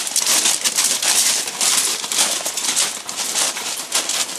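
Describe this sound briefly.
Footsteps crunching on loose railway ballast gravel as several people walk quickly alongside parked freight cars, in a dense, irregular run of crunches.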